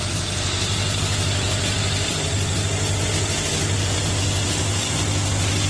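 Yamaha YZF1000's inline-four engine idling steadily, its carburetors uncovered with the airbox off, hooked up to vacuum gauges for carburetor synchronization.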